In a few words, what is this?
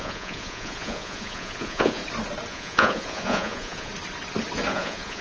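stirring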